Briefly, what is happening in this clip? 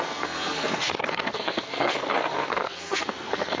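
Yamaha Rhino side-by-side's engine running as it drives over sand, heard from inside the cab, with frequent short knocks and rattles.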